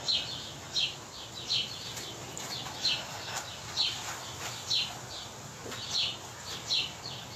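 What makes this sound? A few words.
bird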